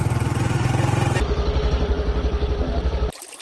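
A motor vehicle engine running loudly with a steady low throb; the sound changes abruptly about 1.3 s in and cuts off suddenly near the end. After it, faint trickling water.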